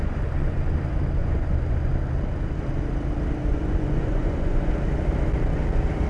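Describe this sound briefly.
Royal Enfield Interceptor 650 parallel-twin engine running under way, with steady wind rush on the microphone. The engine note drifts up and down a few times with the throttle.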